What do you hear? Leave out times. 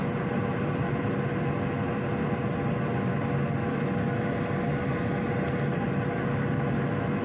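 A steady hum with hiss and a faint steady tone, unchanging throughout.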